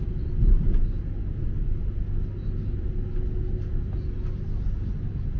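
Passenger train in motion, heard from inside the carriage: a steady low running rumble with a faint steady hum under it.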